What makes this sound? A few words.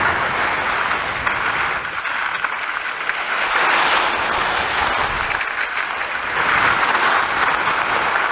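skis on snow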